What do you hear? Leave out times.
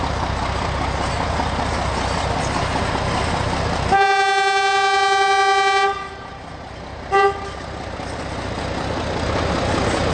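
English Electric Dg class diesel-electric locomotive running under load, growing slowly louder as it approaches and passes.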